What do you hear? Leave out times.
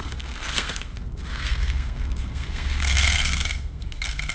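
Crinkling and crackling of a printed plastic bird-feed bag being opened and handled.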